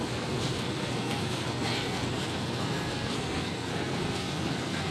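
Steady machinery noise of a ship's laundry room: a low hum under an even hiss, without a clear rhythm.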